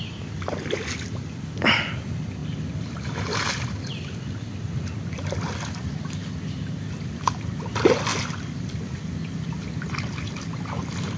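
A hooked fish thrashing at the surface of a pond, giving a few short splashes, the loudest about one and a half seconds in and again about seven and a half seconds in, over a low steady hum.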